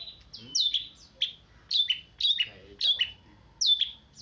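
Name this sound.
shrike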